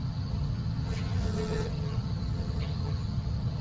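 A flying insect buzzing briefly past, its pitch wavering, a little over a second in. Under it runs a steady high-pitched insect drone and a low rumble.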